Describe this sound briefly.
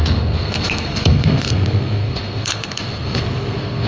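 Irregular small metallic clicks, taps and scrapes of a brass battery-terminal adapter and its bolt being fitted and tightened with a hex key and a small spanner.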